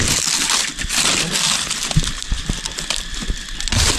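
Dry bamboo leaf litter rustling and crinkling as it is disturbed, in a few short bursts, the loudest near the end.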